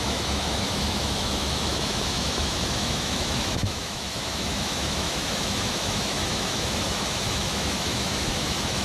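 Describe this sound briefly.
Steady rush of splashing water from a swimming-pool water feature.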